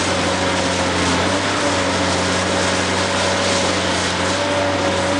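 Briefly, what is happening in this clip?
Heavy diesel engines of a Caterpillar 385C LME excavator and a Cat dump truck running steadily, with a wavering whine over the low engine note as the excavator swings and loads.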